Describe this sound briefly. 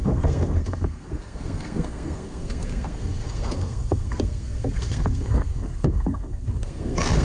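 Wind buffeting the microphone with a rough low rumble, over scattered clicks and knocks from rod, reel and kayak handling as an angler standing in a kayak reels in a small largemouth bass.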